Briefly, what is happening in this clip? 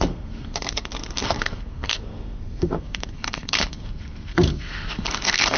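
Plastic foil wrapper of a Pokémon booster pack being torn open and crinkled.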